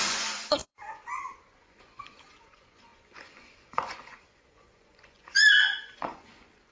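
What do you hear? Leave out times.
Small puppy giving short high-pitched yelps.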